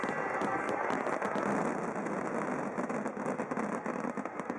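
Fireworks barrage: many shells bursting in quick succession, with a dense crackle of sharp pops throughout.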